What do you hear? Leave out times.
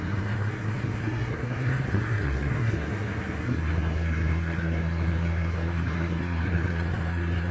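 Scania K380 coach's DC12 inline-six diesel running steadily, its low engine note shifting a few times.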